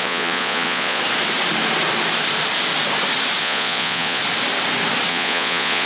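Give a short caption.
Hornby OO-gauge model locomotive running with a rake of coaches on metal track.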